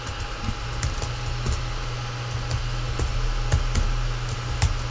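Computer keyboard being typed on: about a dozen irregular keystroke clicks over a steady low hum.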